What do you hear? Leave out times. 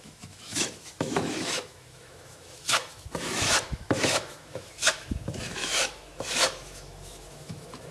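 Metal filling knife scraping and pressing wet filler into a patched hole in a wall, in irregular short strokes.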